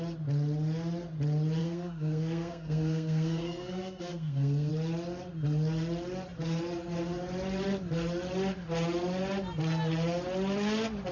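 Honda S2000's inline-four engine revving hard in quick repeated surges, rising and falling about once a second, while drifting, heard from the open cockpit. Brief tire squeals come through about three and a half seconds in and again near the end.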